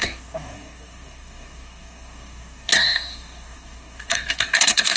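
A single sharp rifle shot about three seconds in, with a short metallic ring after it, fired at flying foxes roosting in a tree. Near the end comes a quick burst of about a dozen sharp clicks.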